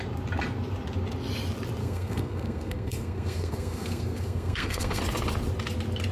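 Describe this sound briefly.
A small pet dog making sounds while playing.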